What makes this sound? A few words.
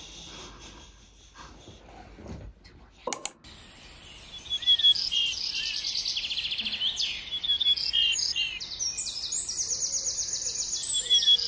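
bird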